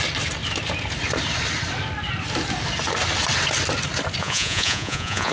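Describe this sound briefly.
Irregular rustles and sharp slaps on dry bamboo leaves from live fish flopping in a nylon cast net and hands handling the net.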